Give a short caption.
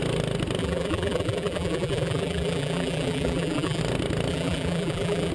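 Racing go-kart's small engine running hard throughout, its pitch rising and falling as the kart laps the oval, with wind noise on the kart-mounted microphone.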